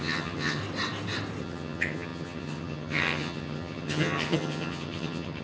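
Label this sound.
dog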